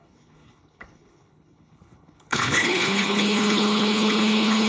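An Indian mixer grinder switched on about halfway through, its motor spinning up quickly to a steady whine while it grinds coconut chutney in its steel jar. Before it starts, a few light clicks as the jar's lid is fitted.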